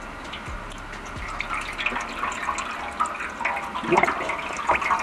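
Used automatic transmission fluid pouring from a hose and splashing into a waste-oil drain funnel, growing louder and more uneven about two seconds in. This is the first flush of a full fluid change on a GM 6T30/6T40 six-speed automatic, with old fluid being pumped out.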